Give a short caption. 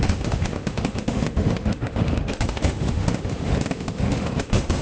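A fireworks barrage: rapid bangs and crackling with low booms underneath, going on without a pause.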